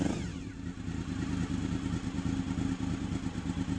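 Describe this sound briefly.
1996 Honda VFR750's 90-degree V4 running through an aftermarket Staintune stainless slip-on silencer.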